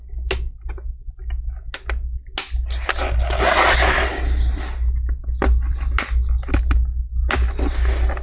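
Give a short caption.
Plastic snap clips of an HP 15 laptop's bottom cover popping loose one after another as a pry tool is worked along the seam. Sharp snaps are scattered throughout, with several stretches of plastic scraping in between.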